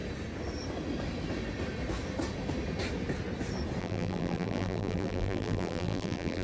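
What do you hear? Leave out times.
Canadian National freight train cars rolling past: a steady rumble of steel wheels on rail that swells and eases as the cars go by. Many quick clicks run through it, and a couple of brief wheel squeals stand out.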